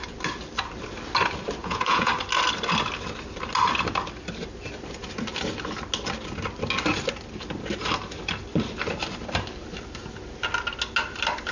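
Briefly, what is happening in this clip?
Irregular clicks, taps and light clattering of a plastic electrical box being handled and worked into a wall opening, in scattered clusters with short pauses between them.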